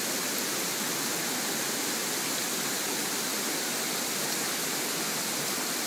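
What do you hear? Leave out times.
Small waterfall and mountain stream rushing over boulders: a steady, even rush of water that does not change.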